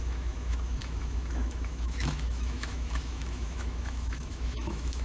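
Fingers pressing and patting slime on a tiled tabletop: scattered faint sticky clicks and light taps over a low steady hum.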